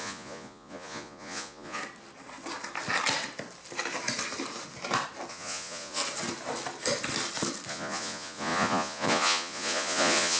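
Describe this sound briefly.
Plastic bubble-wrap packaging crinkling and rustling as it is handled and pulled off a boxed wall clock, with a few sharper clicks and knocks.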